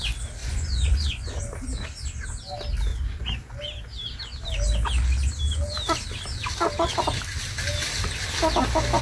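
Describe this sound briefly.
Young chickens peeping over and over with short, high, falling chirps as they feed.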